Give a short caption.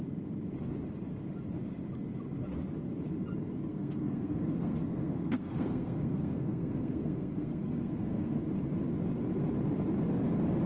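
Inside the cabin of a Boeing 777-200 landing: a steady rumble of airflow and engine noise.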